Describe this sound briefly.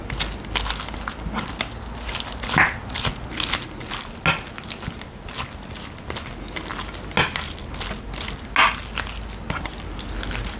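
Wooden spoon mixing bibimbap in a bowl: soft stirring noise with about ten sharp, irregularly spaced knocks as the spoon strikes the bowl.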